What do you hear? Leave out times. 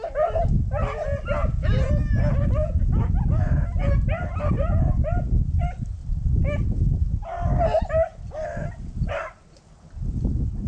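A pack of rabbit dogs baying and howling in full cry on a rabbit's track, several voices overlapping in long drawn-out bays, with wind rumbling on the microphone.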